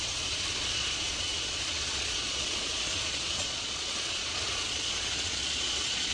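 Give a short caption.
Belt grinder running while steel pliers are ground against its abrasive belt.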